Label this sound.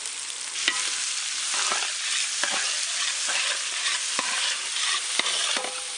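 frying onions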